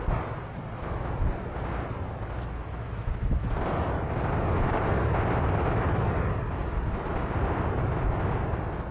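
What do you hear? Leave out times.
Rustling and rubbing as a cloth smooths a vinyl sticker onto a Sintra board and its backing is peeled away, swelling louder in stretches, with scattered light knocks and a steady low hum underneath.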